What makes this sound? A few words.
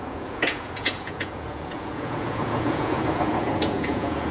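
hand tool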